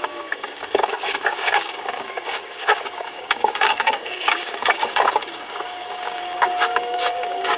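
Irregular sharp clicks, snaps and knocks from vinyl plank flooring being handled and worked by hand.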